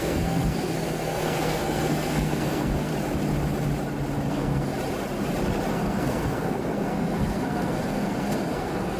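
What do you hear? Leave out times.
Chevrolet Corvette C5's V8 engine running at track speed, heard from inside the cabin over heavy wind and road noise.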